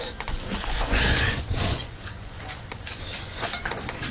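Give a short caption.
A spoon knocking and scraping against a metal pot and a serving bowl as rice and curry are dished out.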